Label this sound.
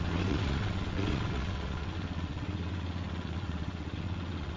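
ATV engine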